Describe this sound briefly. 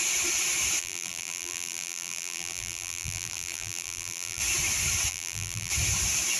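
Waterfall pouring into a plunge pool: a steady rushing of falling water.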